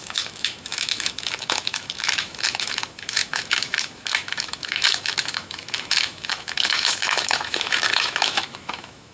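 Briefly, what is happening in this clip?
A cardboard snack box being opened.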